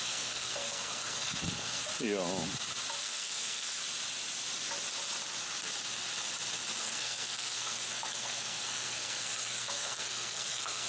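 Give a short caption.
T-bone steak sizzling on a hot cast iron griddle pan, just turned onto a fresh hot part of the pan: a steady frying hiss.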